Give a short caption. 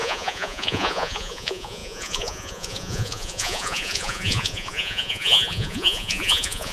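Birds calling and chirping.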